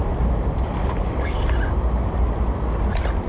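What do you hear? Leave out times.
Fast-flowing river rapids rushing steadily, with a low wind rumble on the microphone.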